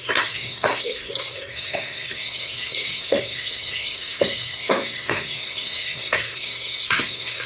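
Sliced bitter gourd frying in hot oil in a steel pan: a steady sizzle and crackle, with scattered sharp clicks as a wooden spatula stirs the slices.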